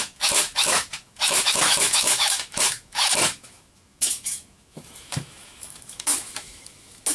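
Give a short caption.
Cyma CM030 electric Glock 18 airsoft pistol firing, shot after shot with uneven gaps.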